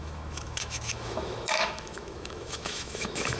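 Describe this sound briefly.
A small rolled paper lot being unrolled and flattened by hand.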